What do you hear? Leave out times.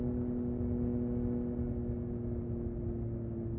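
Yamaha XSR900's 890 cc inline-triple engine through a Spark aftermarket exhaust, heard while riding.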